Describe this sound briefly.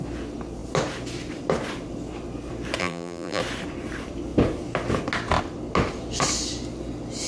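A metal spoon stirring and scraping thick oatmeal in a plastic meal tray: a scatter of light clicks and taps as it knocks the tray's sides.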